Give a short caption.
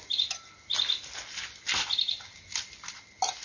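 Small birds chirping briefly several times in the background, with a few sharp clicks and knocks from handling a camping stove's case.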